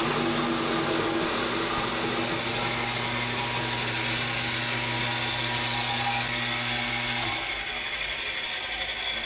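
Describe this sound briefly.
Old milling machine running on power from a homemade rotary phase converter, a three-phase electric motor that generates the missing phases: a steady electric motor hum with mechanical whir.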